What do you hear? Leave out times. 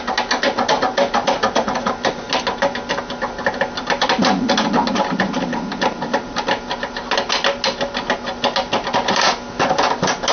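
Keithley 192 bench multimeter's front-panel push buttons clicking as fingers press them in quick, irregular runs.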